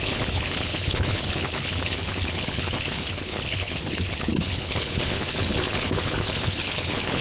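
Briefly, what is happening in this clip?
Pieces of marinated catla fish sizzling as they fry in hot oil in an iron kadai: a steady frying hiss with a few short sharp clicks scattered through it.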